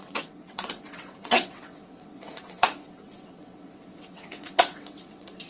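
Irregular sharp plastic clicks and scrapes as a snap-off craft knife works at a plastic tub, the loudest about 2.5 and 4.5 seconds in.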